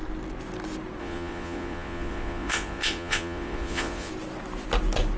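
Handling of an HHKB Professional 2 keyboard's plastic case: three sharp clicks about a third of a second apart, then near the end a soft thud with a click as the keyboard is set down on a cloth desk mat.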